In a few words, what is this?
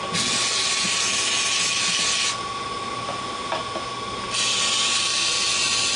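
aerosol spray can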